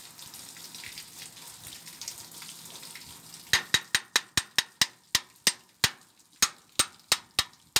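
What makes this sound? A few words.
clicks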